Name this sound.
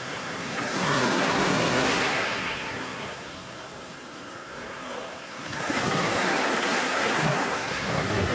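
ocean waves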